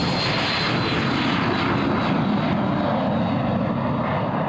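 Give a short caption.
Cessna Citation business jet's twin turbofan engines on a takeoff and climb-out.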